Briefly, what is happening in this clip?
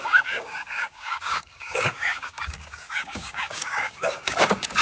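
A pit bull-type dog panting steadily with its mouth open.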